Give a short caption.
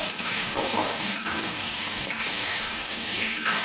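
Pea eggplants and freshly added sliced long eggplant sizzling in hot oil in a metal wok, stirred with a steel spatula. The spatula scrapes and knocks against the wok now and then.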